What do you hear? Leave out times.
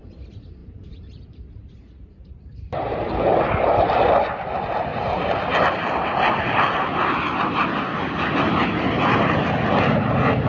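Airplane flying over.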